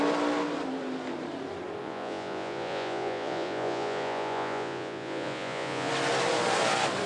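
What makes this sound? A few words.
race car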